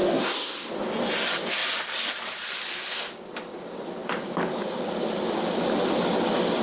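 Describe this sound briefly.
Compressed-air blow gun blasting dust out of refrigerator condenser coils in short hissing bursts of varying length, about a dozen of them.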